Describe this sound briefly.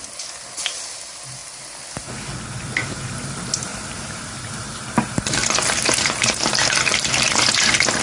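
Batter-coated chicken and potato fritters deep-frying in hot oil: a steady crackling sizzle with scattered sharp pops.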